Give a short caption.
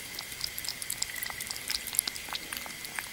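Kitten lapping broth from a ceramic bowl close to the microphone: a quick, uneven run of small wet tongue clicks, over a steady high-pitched background whine.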